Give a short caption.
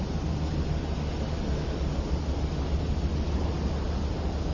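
Steady low rumble of a moored Star Ferry's engine running at the pier, under a wash of harbour wind.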